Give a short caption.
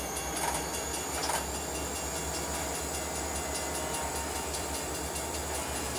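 Freight train of covered hopper cars rolling past steadily, with a continuous low rumble and scattered clicks and clunks from the wheels and couplers.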